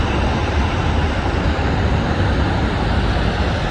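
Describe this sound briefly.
Steady aircraft cabin noise: an even engine and airflow hum heard from inside the cabin, unchanging throughout.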